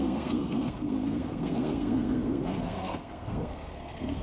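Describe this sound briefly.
Beta enduro dirt bike's engine running under the rider, its pitch rising and falling with the throttle as it rides over a rough dirt track, with wind and chassis rattle mixed in.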